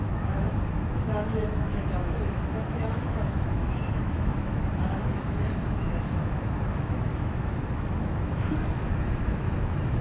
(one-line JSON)
{"title": "Istanbul, thunderstorm approaching the city", "date": "2010-09-26 17:24:00", "description": "The Bosphorus opens to Marmara sea in the south. Any thundersturm that wants to get into the city to sweep pouring rain through the dirty streets first needs to gather forces in an electromagnetic assembly in order to crush and strike at one time. Here we hear thunders gaining force while approaching the city from the open sea.", "latitude": "41.05", "longitude": "29.00", "altitude": "66", "timezone": "Europe/Istanbul"}